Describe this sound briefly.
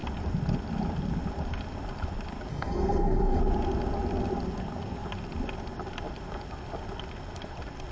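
Scuba diver's breathing heard underwater.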